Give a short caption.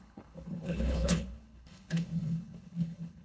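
Small magnetic balls clicking and snapping together as they are handled and set in place: several sharp separate clicks.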